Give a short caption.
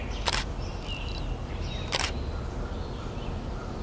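Outdoor bird ambience.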